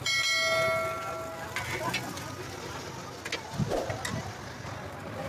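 A metal spatula clanks against metal cookware on a street-food griddle, ringing for about a second and a half. Scattered clicks and knocks of the spatula follow as the fried liver is scooped onto the bun.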